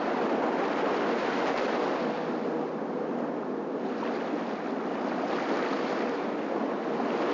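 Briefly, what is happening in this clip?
Small waves washing onto a sandy shoreline, with wind on the microphone.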